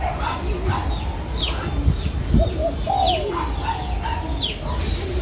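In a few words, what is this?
dove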